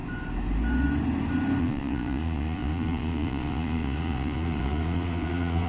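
Tata truck's diesel engine running under load as it pulls a loaded tipper trailer through soft sand, growing louder. A reversing alarm beeps four times in the first couple of seconds and once more near the end.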